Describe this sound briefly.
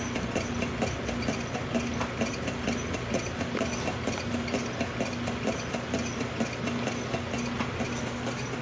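Low-temperature Stirling engine (Stirlingtech LT001) running on a cup of hot water.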